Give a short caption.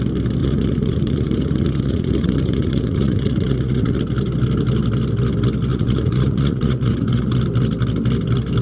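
2010 Ford Mustang GT's 4.6-litre V8, fitted with Hot Rod Cams camshafts, idling loudly.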